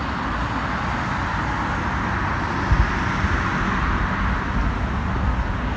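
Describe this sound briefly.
Steady outdoor background noise: a low, uneven rumble under a hiss.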